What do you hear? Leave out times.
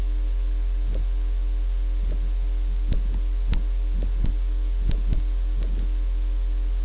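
Loud, steady low electrical hum, like a mains or ground-loop buzz on the audio line, with faint clicks scattered through it.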